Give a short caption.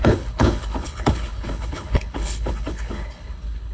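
Hands handling craft supplies on a tabletop.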